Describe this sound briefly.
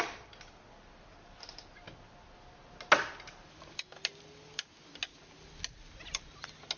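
Roofing work on a timber roof.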